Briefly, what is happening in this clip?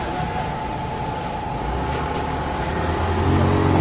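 Steady street traffic noise with a constant hum.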